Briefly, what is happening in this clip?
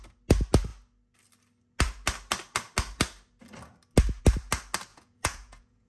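Plastic film lids on ready-meal trays being stabbed through again and again: sharp pops in three quick runs of about half a dozen each. Later, softer crinkling of plastic packaging as the trays are handled, over a low steady hum.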